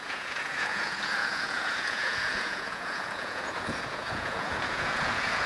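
Outdoor city street ambience: a steady wash of distant traffic noise, with a low rumble growing stronger in the second half.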